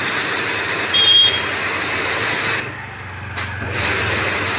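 Water spraying with a steady hiss from a homemade pressure-wash jet, a gas-stove burner nozzle on a quick-connect socket. The hiss drops out briefly about two and a half seconds in, a low hum runs beneath it from then on, and a short high tone sounds near a second in.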